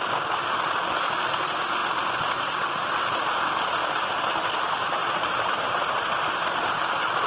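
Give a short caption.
Water gushing steadily from a tubewell's discharge pipe and splashing into a concrete tank, with a thin, steady high whine running beneath it.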